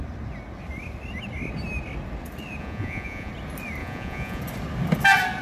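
Shunting locomotive approaching at low speed with a growing low rumble, then giving a short horn toot about five seconds in. Birds chirp during the first half.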